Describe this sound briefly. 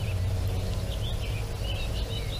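Songbirds twittering and chirping in a busy, near-continuous chorus, with a few short lulls, over a low steady rumble.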